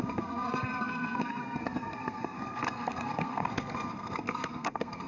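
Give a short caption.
Slinky Dog Dash roller coaster train running along its steel track, with the wheels clattering in many sharp knocks over steady rushing noise and wind on the microphone.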